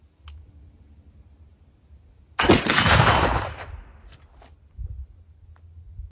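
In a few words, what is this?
muzzleloader rifle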